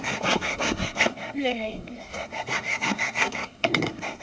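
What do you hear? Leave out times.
Hacksaw blade cutting through grey PVC pipe in rapid, steady back-and-forth strokes, with a couple of short pauses.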